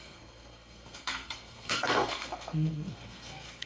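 A few light metallic clinks and knocks from handling around a bare engine block and crankshaft. The loudest comes about two seconds in, with a short ring after it.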